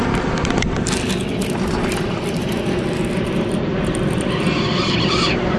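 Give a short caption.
Steady low rumble with a constant hum, typical of a hydroelectric dam's powerhouse and outflow.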